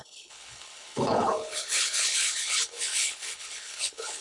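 Diced vegetables scraping and sliding inside a steel sauté pan as it is shaken and tossed over a gas burner: a run of rubbing, scraping strokes that starts about a second in.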